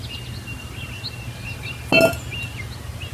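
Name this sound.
baseball bat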